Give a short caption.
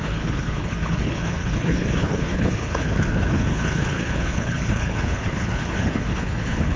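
Adventure motorcycle's engine running as the bike rides a rough dirt track, with wind on the helmet-mounted microphone.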